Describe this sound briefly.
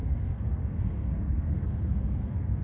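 Freight train of loaded flatcars rolling slowly past, a steady low rumble of wheels on rail.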